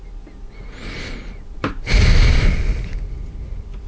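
A person breathes in, then lets out a heavy sigh close to the microphone about two seconds in, with a small click just before it.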